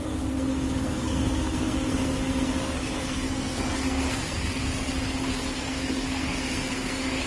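Chair lift running: a steady mechanical hum holding one pitch over an uneven low rumble.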